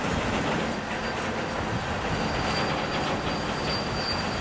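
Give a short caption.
Freight wagons rolling past at close range.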